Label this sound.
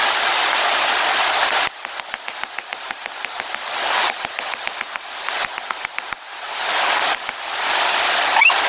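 machete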